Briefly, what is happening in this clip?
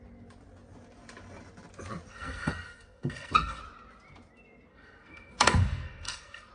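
Knocks and thuds of a person climbing down out of a truck cab.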